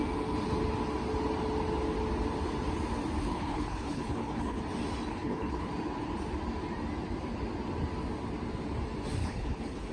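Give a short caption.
Electric-locomotive-hauled passenger train rolling along the station track, giving a steady low rumble of wheels on rail.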